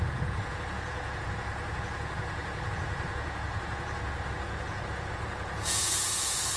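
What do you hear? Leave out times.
TH2100 diesel railcar idling at the platform with a steady low engine hum.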